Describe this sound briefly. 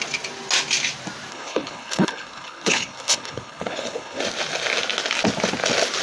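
Cardboard box wrapped in clear packing tape being torn open by hand: irregular crinkling of the tape and tearing of cardboard, broken by several sharp, louder snaps and cracks.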